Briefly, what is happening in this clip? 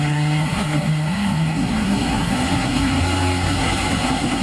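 Caterham R300 four-cylinder engine at full throttle on track with an un-silenced exhaust, heard from on board. Its note falls and rises again and again as the car accelerates, lifts and brakes through the corners.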